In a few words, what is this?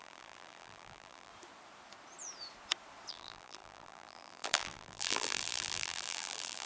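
sword cutting jug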